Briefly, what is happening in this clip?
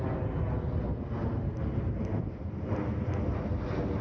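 Aircraft climbing out after takeoff and passing overhead.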